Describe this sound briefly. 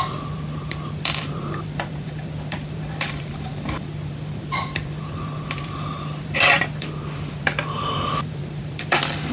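Sprue cutters snipping kit parts off a grey polystyrene plastic sprue: a dozen or so short, sharp clicks at irregular intervals.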